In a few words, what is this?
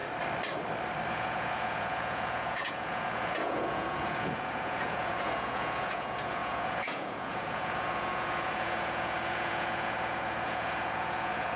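crane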